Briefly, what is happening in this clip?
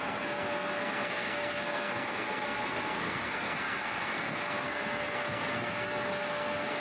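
Boeing 767-200 freighter's twin turbofan engines at takeoff power.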